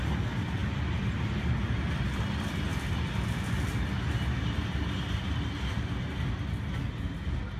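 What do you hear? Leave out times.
Long freight train of open box wagons rolling past, a steady rumble of wheels on the rails.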